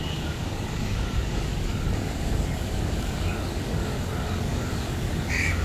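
Steady outdoor ambience with a low rumble, and a short bird call about five and a half seconds in.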